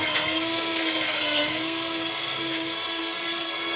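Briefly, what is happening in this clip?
Electric airless paint sprayer running while spraying paint onto a wall: its pump motor makes a steady high-pitched whine with a regular light clicking.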